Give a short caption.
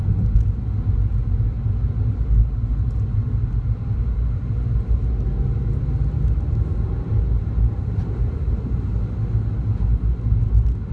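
Steady low rumble of a car driving along city streets, heard from inside the cabin: engine and tyre noise.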